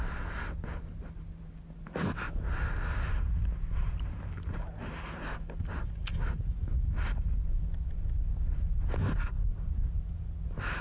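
Breathing-like noise swells close to the microphone, each about a second long, over a steady low hum and wind rumble, with a few sharp clicks.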